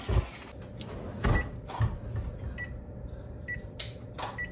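A metal baking sheet slides into an oven and the oven door shuts with a thump, the loudest knock about one and a half seconds in. Then a handful of short, high beeps come from the oven's keypad as the cooking timer is set.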